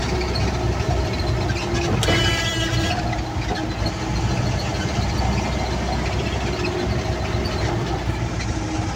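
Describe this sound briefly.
Car engine and tyre noise heard from inside a moving car's cabin, a steady low rumble.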